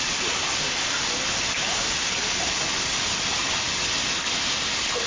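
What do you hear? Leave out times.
A shower running.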